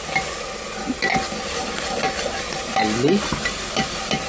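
A plastic spoon stirring spice powder into water in a glass bowl, clicking against the glass half a dozen times, over a steady sizzle of masala frying in oil.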